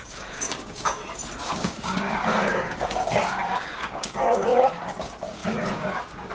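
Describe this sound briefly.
Two dogs playing rough together, giving short repeated barks and yips. It starts almost quiet and builds.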